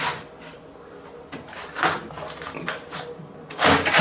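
A wooden skirting strip is handled and set against the edge of a tiled threshold, giving knocks and scrapes of wood on tile. A few light clicks come first, and the loudest clatter comes about three and a half seconds in.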